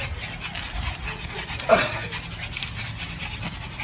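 Several pugs panting hard while excitedly playing, with a short, louder cry about two seconds in and another near the end.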